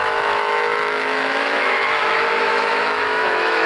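Drag-race cars accelerating hard away from the start line and down the strip, engines at high revs with the pitch shifting as they pull away.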